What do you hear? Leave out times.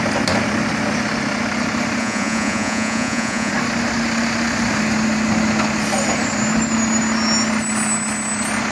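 Mack LEU garbage truck idling.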